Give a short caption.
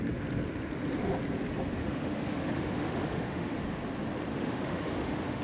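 Steady wind noise rushing over the microphone of a camera carried on a moving bicycle.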